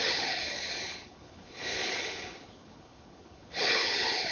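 Slow, deep yoga breaths close to the microphone: three long, hissy breaths of about a second each, with short pauses between them.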